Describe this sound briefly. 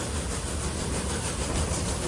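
Steady rumble and clatter of a narrow-gauge steam train on the move, heard from an open carriage window.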